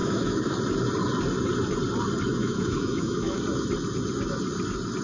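Steady rushing of a mountain creek, an even noise that fades slightly towards the end.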